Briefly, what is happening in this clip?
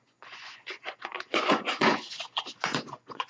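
Hands unsealing and opening an Upper Deck The Cup hockey card tin: irregular rustling, tearing and scraping of the plastic seal and the box, with a couple of sharp clicks as the tin is worked open.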